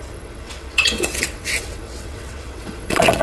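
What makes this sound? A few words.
dishes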